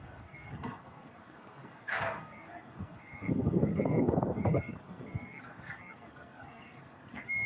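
A truck's reversing alarm beeping, a single high tone repeated a little under twice a second. A louder rush of low noise about three seconds in, lasting over a second.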